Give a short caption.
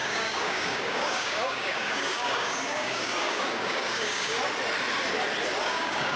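Radio-controlled cars running on an indoor track, with many people talking in a large hall.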